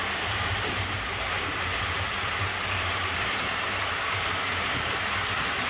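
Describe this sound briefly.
Model passenger train of ÖBB Eurofima coaches rolling over the track.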